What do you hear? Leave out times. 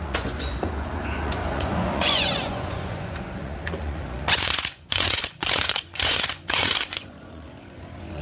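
A steady low engine hum in the background with a few light metallic clicks.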